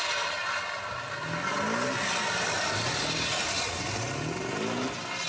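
Diesel engine of a lifted Ford pickup revving hard again and again during a burnout, its pitch climbing about four times. A steady hiss of the rear tires spinning and smoking on the pavement runs underneath.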